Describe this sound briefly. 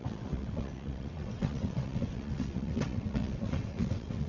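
Passenger train running, its coach wheels clattering over the rails with a steady low rumble and many sharp clicks, heard from the open coach doorway.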